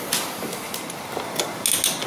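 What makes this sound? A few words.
ratchet socket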